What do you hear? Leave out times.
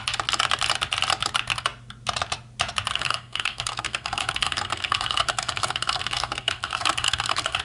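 Fast, continuous typing on an X-Bows ergonomic mechanical keyboard with Gateron Brown tactile switches and stock keycaps: a dense stream of key clacks broken by a few short pauses.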